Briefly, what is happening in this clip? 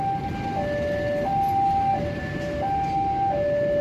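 Level-crossing warning alarm alternating steadily between two pitches while a passenger train's coaches rumble past on the rails.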